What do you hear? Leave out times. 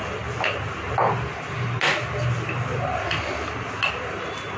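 Irregular sharp clicks and knocks, about ten in all, from a rolling pin working chapati dough on a rolling board.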